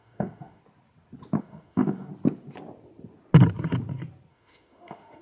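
A series of irregular dull thumps and knocks, the loudest about three and a half seconds in.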